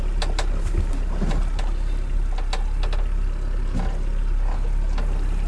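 Honda outboard motors idling: a steady low rumble, with a rush of noise right at the start and a few light clicks and knocks.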